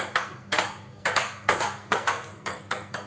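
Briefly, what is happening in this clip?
Table tennis ball knocked back and forth in a fast rally.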